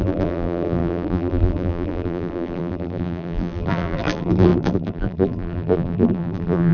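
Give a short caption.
Alpine mountain coaster sled rolling down its tubular steel track.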